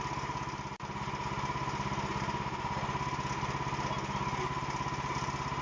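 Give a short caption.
Portable bandsaw sawmill's gas engine running steadily.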